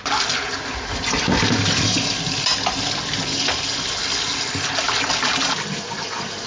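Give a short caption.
Kitchen tap running into a stainless sink, splashing into a ceramic bowl as it is rinsed.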